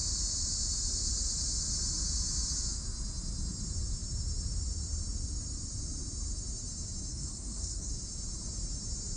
頂福巖, Linkou Dist., New Taipei City - Inside the temple
Inside the temple, Bird calls
Sony PCM D50+soundmam okm
Linkou District, New Taipei City, Taiwan